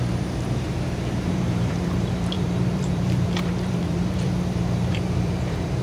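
Steady low hum of background machinery, with a few faint clicks and chewing as a person eats from a plastic lunchbox with wooden chopsticks.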